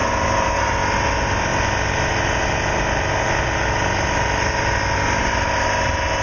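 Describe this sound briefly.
A machine running with a steady hum and whine.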